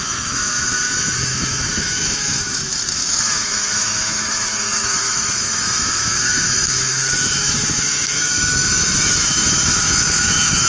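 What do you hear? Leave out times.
Racing go-kart engines running at high revs, the pitch dropping several times as the karts slow into corners and climbing again on the straights, with wind hiss over the camera microphone.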